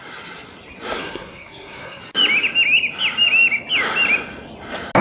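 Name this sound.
bird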